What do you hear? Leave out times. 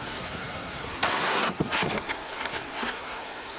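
A knife slicing banana stem on a board.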